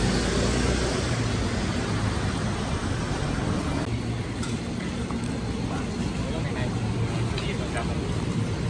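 City street ambience: a steady low rumble of traffic with passers-by talking.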